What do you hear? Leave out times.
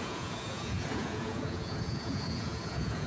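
Kato SR-250SP-V crane's diesel engine running steadily.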